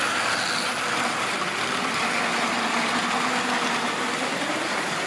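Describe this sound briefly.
Model train running on sectional track: a steady rumble of wheels on the rails, with the electric motor's whine rising and falling slightly in pitch as the speed changes.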